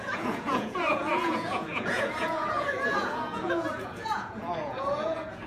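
Crowd chatter: many voices talking over one another in a busy room, none clearly picked out.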